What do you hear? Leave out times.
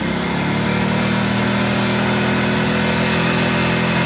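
Vintage Honda twin-cylinder motorcycle engine revved up and held steady at about 5,000 rpm.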